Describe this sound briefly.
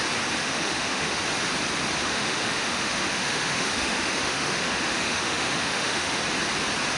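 Steady rush of river whitewater tumbling around the bear, an even noise with no breaks or distinct splashes.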